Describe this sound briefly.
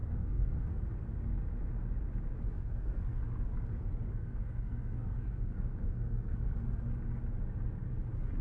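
A car driving steadily along a rough, winding road: a continuous low rumble of engine and tyre noise.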